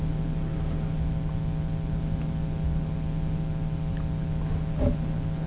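Steady electrical hum: a low, even tone with fainter higher tones above it. A couple of faint soft knocks come near the end.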